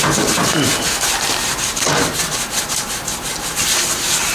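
A hand-held cloth scrubbing back and forth over a painted metal street sign in rapid, repeated strokes, with one harder stroke about two seconds in, wiping off spray-paint graffiti loosened by a cleaning solution.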